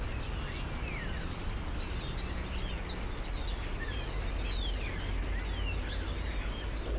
Thamesmead, UK - Birds of Southmere Park Way
Recorded with a stereo pair of DPA 4060s and a Marantz PMD661.